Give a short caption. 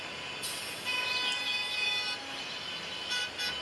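Yellow school buses driving past on a wet road: engines running.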